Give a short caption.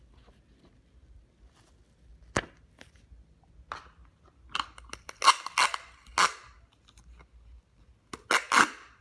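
Sticky tape being pulled off the roll and torn, in several short rips, with scattered light clicks and taps between.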